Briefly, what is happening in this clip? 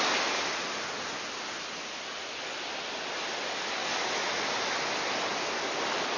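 Small sea waves breaking and washing up a sandy beach.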